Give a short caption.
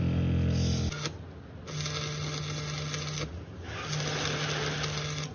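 Workshop machinery running in stops and starts: a steady low hum cuts in and out several times over a noisy background.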